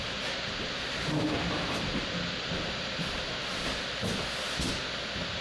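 Steady hiss of room noise with a few soft knocks and clunks, about one, four and four and a half seconds in.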